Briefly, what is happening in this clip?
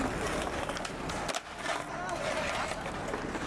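Skateboards on tiled pavement: wheels rolling, tails popping and boards landing and clattering during flatground tricks, as a series of sharp clacks all through, with onlookers talking and shouting over them.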